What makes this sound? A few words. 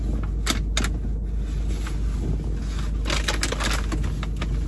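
paper bag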